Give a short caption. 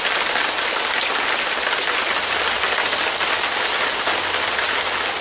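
Steady rain falling, an even hiss of rain with scattered close drops ticking through it.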